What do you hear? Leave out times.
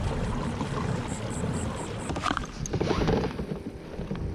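Water lapping against the hull of a plastic fishing kayak, with wind on the microphone and a few light clicks.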